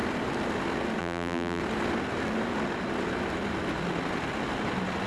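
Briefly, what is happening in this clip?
A car's engine and road noise heard from inside the cabin while driving.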